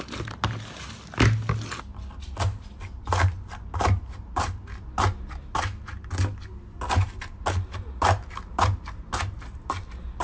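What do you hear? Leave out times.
Slime being pressed, squeezed and folded by hand in a glass dish, giving a fast, irregular run of crisp crackling clicks and pops.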